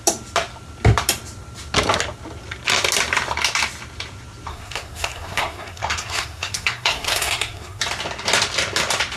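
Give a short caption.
Plastic packaging crinkling and rustling in irregular bursts of quick crackles.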